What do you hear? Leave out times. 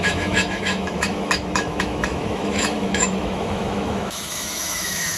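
Chipping hammer knocking slag off a 7018 cap weld on steel plate: rapid, irregular metallic strikes over a steady machine drone.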